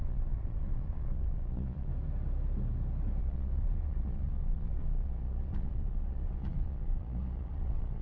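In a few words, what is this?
truck engine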